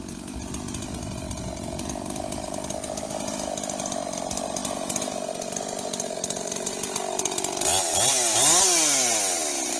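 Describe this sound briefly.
Jonsered 2036 two-stroke chainsaw, modified with full ceramics, ported top and bottom end and a reworked exhaust.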